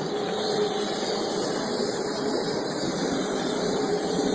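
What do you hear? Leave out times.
Waterjet cutting machine running: a steady hiss and hum with two steady tones throughout.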